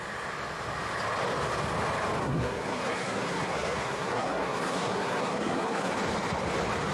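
Siemens Desiro electric multiple unit passing through at speed: a rush of wheels and air that builds as it comes in, then stays loud and steady. A few low thuds come from the wheels over the rails, one about two and a half seconds in and another near the end.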